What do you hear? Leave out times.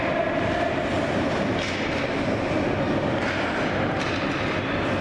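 Ice hockey game sound in an echoing indoor rink: skates scraping the ice and a few sharp stick or puck clacks over a steady rumble, with scattered voices.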